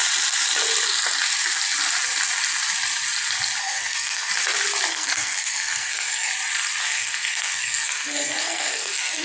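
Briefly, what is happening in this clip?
Indian mackerel shallow-frying in oil on a flat tawa: a steady sizzle, with a metal spatula now and then scraping the pan as the fish are turned.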